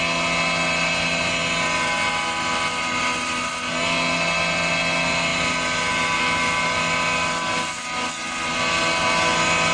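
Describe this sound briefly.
Small planer-thicknesser running with a steady, whining motor tone while a sapele board is hand-fed across its cutter block for surface planing. The sound dips briefly several times.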